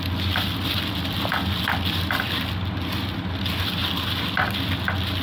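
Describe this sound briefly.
Kimchi being mixed and stirred with chili paste in a metal pot.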